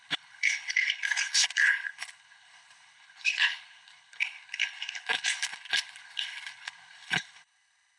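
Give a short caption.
Sharp plastic clicks and taps from a small battery-powered electric toothbrush handle as it is worked by hand.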